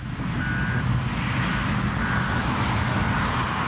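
A vehicle engine running steadily, with a faint short beep repeating about every 0.7 seconds.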